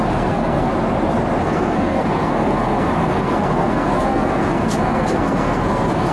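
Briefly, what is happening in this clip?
Steady cabin noise inside a Boeing 777-300ER: an even, loud rush of engine and airflow noise.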